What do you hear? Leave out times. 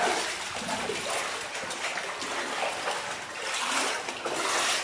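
Wellington-booted footsteps splashing and sloshing through shallow standing water.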